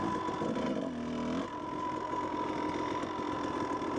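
Dirt bike engine running, its pitch dropping for about half a second around a second in and then picking back up, with a steady high whine over it.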